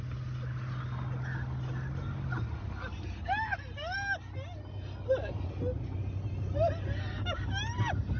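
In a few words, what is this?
car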